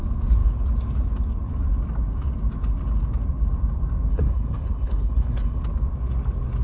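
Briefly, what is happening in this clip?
Cabin noise of a Toyota 4Runner TRD Pro driving a rough dirt track: the 4.0-litre V6 runs steadily under a constant low rumble from the tyres and road. Light rattles and clicks come from the interior over the bumps.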